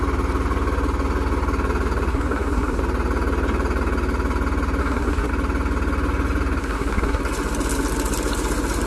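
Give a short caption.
New Holland 3630 tractor's three-cylinder diesel engine running steadily.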